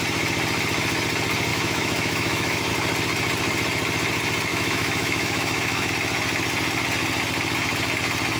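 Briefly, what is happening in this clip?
Band sawmill running steadily, its blade ripping through a sonokeling (Indonesian rosewood) beam.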